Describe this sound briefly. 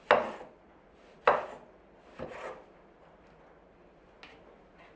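Kitchen knife chopping vegetables on a wooden cutting board.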